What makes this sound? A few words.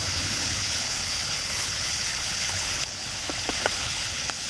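deep frying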